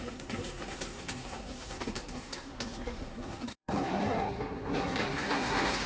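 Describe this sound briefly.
Passenger train carriage running, heard from an open window: a steady rumble with the clatter of wheels over the rails.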